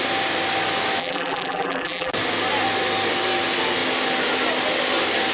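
Café interior ambience: a steady hiss and hum with indistinct voices in the background and a single faint click about two seconds in.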